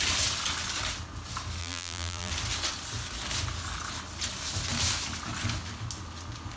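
A kitten and a ferret scampering and pouncing on artificial turf: irregular scuffling and rustling of paws, loudest just after the start and again about five seconds in, over a faint steady low hum.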